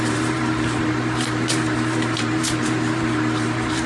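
A deck of tarot cards being shuffled by hand: irregular soft clicks and flicks of cards against one another, over a steady low hum.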